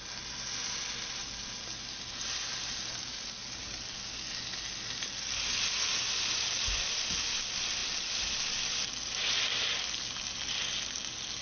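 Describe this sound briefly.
Food frying in a pan.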